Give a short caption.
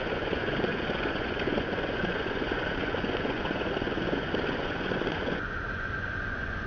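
Steady underwater noise picked up by a camera housing on the seabed: a muffled rumble with dense crackling and a constant high whine.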